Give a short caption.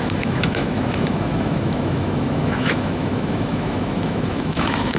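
Scattered light clicks and taps.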